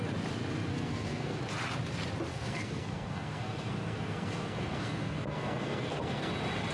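Steady low background rumble of street and traffic noise, with a few brief knocks and clinks from the stall.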